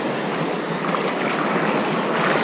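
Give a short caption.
Small waves washing over rocks in shallow sea surf, with wind buffeting the microphone.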